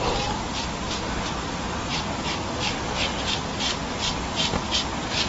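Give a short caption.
Tint brush stroking bleach paste through short hair.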